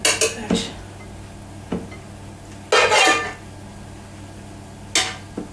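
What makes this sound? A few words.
frying pan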